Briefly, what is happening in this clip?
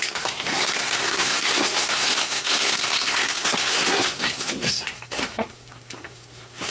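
Plastic shopping bags and a tote bag rustling and crinkling as they are handled and shifted.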